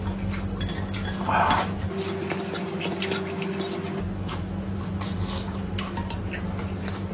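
Close-miked eating sounds: small clicks, clinks of utensils against ceramic bowls and plate, and chewing, over a steady low hum. A short louder rustle comes about a second in.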